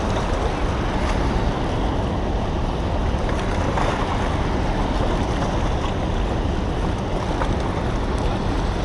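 Fast, turbulent water rushing out below a dam spillway, a steady noise with no breaks, with wind buffeting the microphone.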